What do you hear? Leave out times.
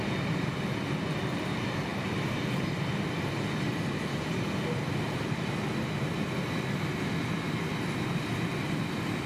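Freight train of bogie hopper wagons rolling steadily past.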